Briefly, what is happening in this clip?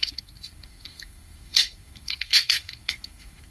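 Plastic parts of an SMP Gaoking model robot clicking, rattling and snapping as they are handled and pulled apart.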